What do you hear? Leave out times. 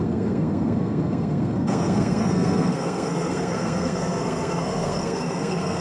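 Airbus A350-900 cabin noise in flight at a window seat: a steady roar of airflow and Rolls-Royce Trent XWB engines.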